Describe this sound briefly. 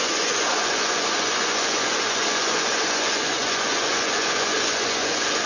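Handheld blow dryer with a concentrator nozzle running steadily, blowing hot air onto a vinyl wristband skin to shrink it onto the band.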